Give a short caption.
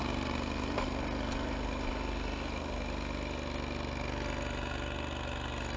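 Ariens Grand Sierra lawn tractor engine running steadily while the tractor pushes snow with a front plow blade.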